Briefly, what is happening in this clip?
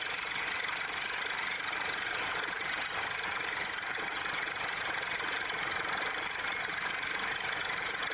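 Borewell drilling rig running steadily while drilling into rock, its engine droning under the rush of air blowing rock cuttings and water up out of the borehole around the drill pipe.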